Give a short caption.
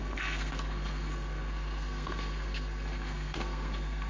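Tennis ball struck back and forth with rackets in a long clay-court rally.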